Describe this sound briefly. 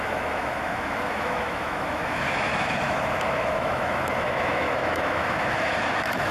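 North American beaver chewing bark and wood from peeled sticks.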